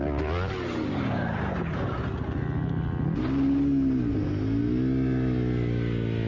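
Sport motorcycle engine running hard at high revs, its pitch falling and climbing again and again as the rider shifts gears and works the throttle; a second motorcycle's engine is heard alongside near the start.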